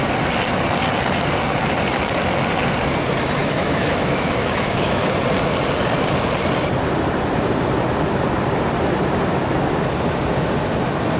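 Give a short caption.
Rushing river rapids: a steady wash of white-water noise.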